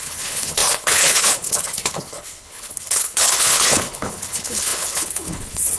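Wire grid panels of a guinea pig cage rattling and clinking as they are handled, with two louder bouts, about a second in and again around three and a half seconds in.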